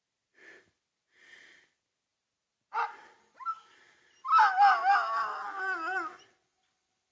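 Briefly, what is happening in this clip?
Hunting dog giving tongue during a roe deer chase.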